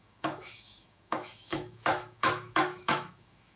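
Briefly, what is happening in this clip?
Plastic spoon knocking against a plastic bowl as slime mixture is mashed.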